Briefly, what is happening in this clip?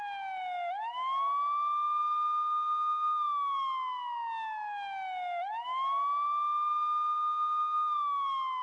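Police siren sounding a slow wail.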